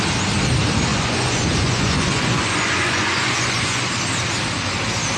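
Dense chatter of a huge flock of birds, a steady mass of overlapping chirps and calls, over the low rumble of road traffic.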